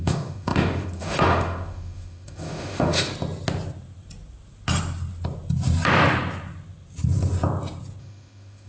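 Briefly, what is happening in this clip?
Chef's knife cutting peeled potatoes into chunks on a wooden cutting board: about six separate cuts, each slicing through the potato and knocking on the board.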